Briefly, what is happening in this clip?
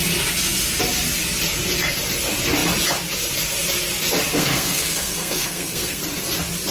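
Vegetables stir-frying in a wok on a gas burner.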